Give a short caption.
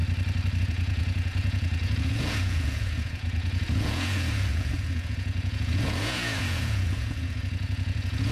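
BMW F 850 GS parallel-twin engine idling, heard close at its stock silencer.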